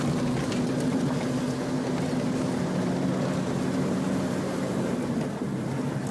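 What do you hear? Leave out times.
Off-road 4x4's engine running steadily at low speed, heard from inside the cab on a rough dirt track, with a few sharp knocks from the bumps.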